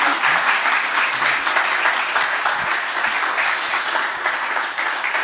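Audience applauding, the clapping thinning out near the end.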